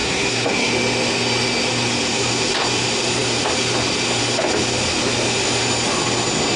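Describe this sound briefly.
Hand dumpling-making at a steel filling tray and aluminium steamer.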